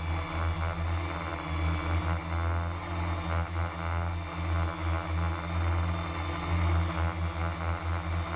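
FPV multirotor drone's electric motors and propellers running at a steady speed, a high whine over a pulsing low hum, just after spinning up.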